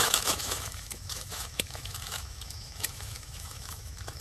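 Dry leaf litter rustling and crackling under hands and a knife while wild mushrooms are picked from the forest floor: a louder rustle at the start, then quieter crackling with a few small sharp clicks.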